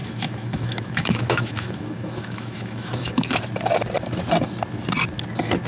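Irregular light clicks and knocks of an electric pencil sharpener being handled: its twist-off lid off and the plastic body turned over in the hands, with one sharper click right at the start.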